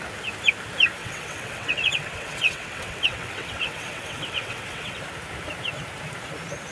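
Six-day-old broiler chicks peeping: scattered short, high cheeps, several a second, some overlapping.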